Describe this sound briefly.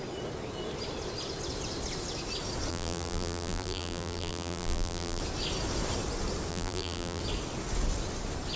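Outdoor nature ambience slowly fading in.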